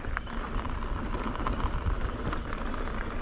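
Mountain bike tyres rolling fast over loose, rocky dirt, with a steady low rumble of wind noise and scattered clicks and rattles of gravel and the bike.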